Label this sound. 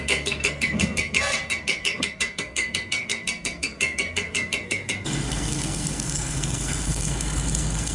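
welding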